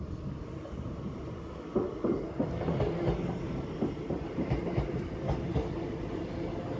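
A passenger train running past, its wheels clicking over rail joints in an uneven rhythm over a steady hum; the clicking starts about one and a half seconds in.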